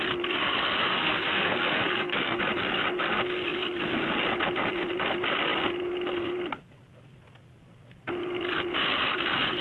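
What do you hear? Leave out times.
Wood lathe spinning a dead-ash bowl blank while a turning tool cuts into it: a dense scraping with a steady hum underneath.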